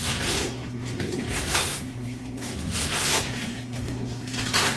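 Wrapping paper being torn off a gift box in four rips, a little over a second apart.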